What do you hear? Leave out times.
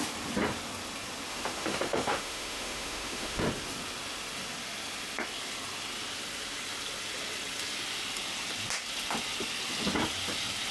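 Ground chicken sizzling in a nonstick frying pan while a plastic spatula stirs and scrapes it, with scattered knocks and scrapes of the spatula on the pan.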